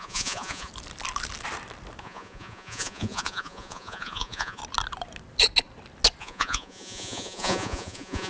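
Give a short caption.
A person chewing and crunching a snack loudly.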